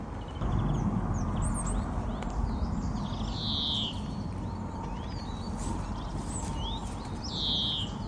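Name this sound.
songbird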